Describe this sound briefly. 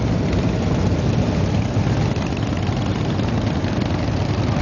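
A long procession of motorcycles, mostly big touring bikes, rumbling steadily past one after another.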